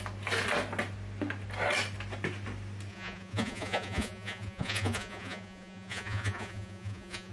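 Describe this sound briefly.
Unpacking handling noises on a plastic printer: blue packing tape peeled off the body, with scattered clicks and knocks of the lid and parts being handled.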